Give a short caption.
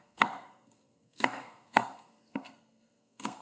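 Chef's knife slicing spring onions on a wooden cutting board.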